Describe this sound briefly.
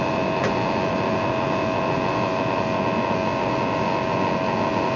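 Sample pump of a Testo 330-1 combustion analyzer running steadily during a flue gas test, a constant machine whine with several steady tones, which the mic picks up loudly, over the gas furnace running on high fire.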